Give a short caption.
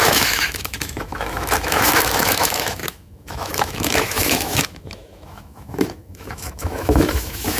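A cardboard LEGO set box being opened by hand: perforated tabs and flaps torn, scraped and folded back, in irregular rustling bursts with sharp clicks.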